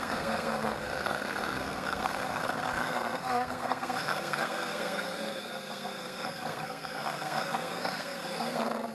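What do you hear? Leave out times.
Electric motors and propellers of a scratch-built quadcopter in flight, heard from a camera on its frame: a steady multi-tone whine and buzz whose pitch wavers up and down as the motor speeds change. The propellers are not yet balanced.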